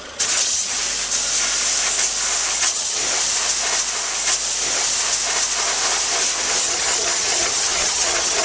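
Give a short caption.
High-pressure washer jet blasting onto a laser distance meter on a concrete floor.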